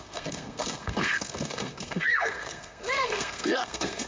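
Short wordless calls and squeals from a toddler and an adult at play, one high squeal about halfway through, over footsteps on gravel.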